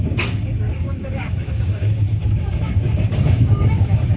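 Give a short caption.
Mandovi Express passenger coach running at speed, heard from inside: a steady low rumble of the wheels on the rails, with people talking in the carriage.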